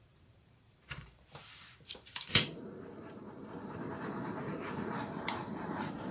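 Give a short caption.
Handheld butane blowtorch clicked alight.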